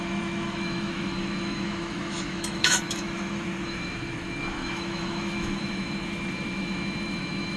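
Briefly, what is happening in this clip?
Gas forge burner running with a steady hum, which fades and returns as the smith moves to and from the forge, with a few scattered metal clinks.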